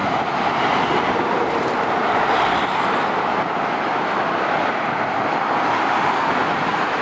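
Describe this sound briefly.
Motorway traffic: lorries and cars passing, a steady wash of tyre and diesel engine noise that swells a little as each vehicle goes by.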